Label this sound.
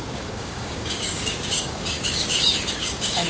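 bird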